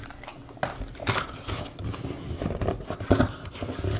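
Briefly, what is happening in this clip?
A sealed cardboard shipping case being cut open and its flaps pulled back by hand: irregular tearing, scraping and rustling of cardboard and tape, with sharp knocks and clicks.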